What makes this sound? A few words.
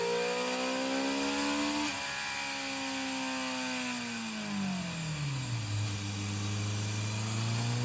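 motorcycle engine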